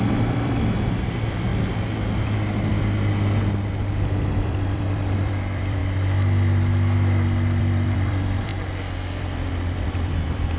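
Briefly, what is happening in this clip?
Honda CRF150L's single-cylinder four-stroke engine running under way, its note stepping up and down in pitch, with wind noise on the microphone.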